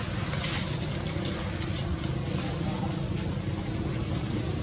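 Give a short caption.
Fast-flowing muddy river water rushing steadily, with a few brief splashes from a macaque dipping into and swimming in the current.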